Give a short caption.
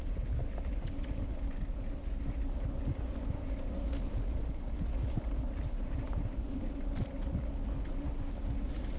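Steady rumble of a dog scooter rolling fast over a bumpy dirt forest track, its wheels and frame rattling, mixed with wind buffeting the handlebar-mounted camera's microphone, with scattered short knocks from bumps.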